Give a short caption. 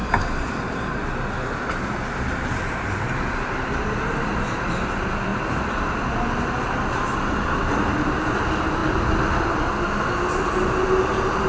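MTR M-train electric multiple unit pulling out of a station, heard from inside the car: a low rumble with a motor whine that rises steadily in pitch as the train gathers speed.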